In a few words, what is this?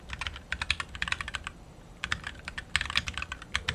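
keyboard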